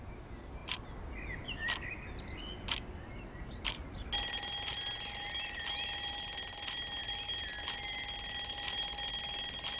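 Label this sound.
alarm clock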